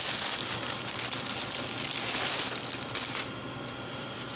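Thin plastic bag crinkling and rustling as it is handled, loudest at the start, with a couple of sharp clicks a little over three seconds in.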